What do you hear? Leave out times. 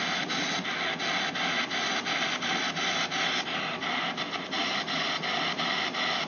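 P-SB7 ghost box sweep radio scanning the AM band.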